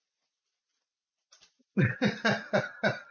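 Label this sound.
laughter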